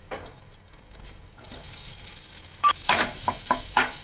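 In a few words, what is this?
frying pan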